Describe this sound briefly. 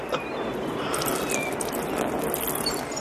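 Outdoor ambience: a steady wash of noise, with a few short, high bird chirps and a few light knocks.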